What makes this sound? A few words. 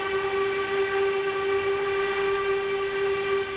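steam whistle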